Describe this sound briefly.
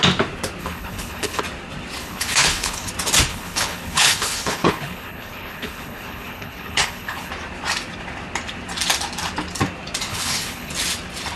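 A sealed trading-card hobby box being cut open and unwrapped by hand: plastic wrap crinkling and tearing, cardboard flaps and the pack inside being handled.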